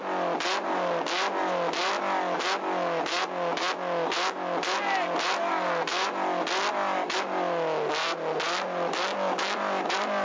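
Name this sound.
car engine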